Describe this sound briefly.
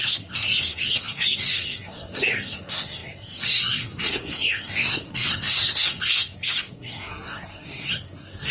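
A flock of mynas feeding together, giving a dense, continuous chatter of many overlapping harsh squawks and calls.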